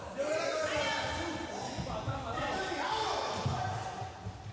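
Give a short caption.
A group's voices and calls echoing in a large sports hall.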